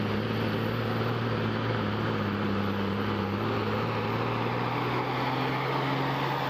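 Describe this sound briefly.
International cabover semi tractor's diesel engine at full power, pulling a weighted sled.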